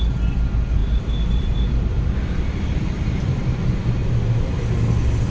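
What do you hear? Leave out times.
Bus engine and road noise heard from inside the passenger cabin.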